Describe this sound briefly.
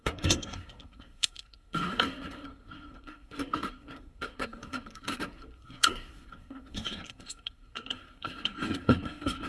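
Metal hand tools (pliers, locking pliers and a wrench) working on a furnace gas valve's pipe fitting, with irregular clicks, knocks and scrapes of steel on steel as the valve is loosened from the gas manifold.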